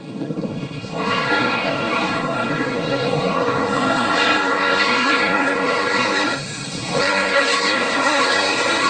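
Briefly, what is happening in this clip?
Diesel locomotive's multi-chime air horn sounding the long, long, short, long grade-crossing signal as a ballast train approaches. After the horn stops, the locomotives' engines and the steel wheels of the hopper cars are heard running past on the rails.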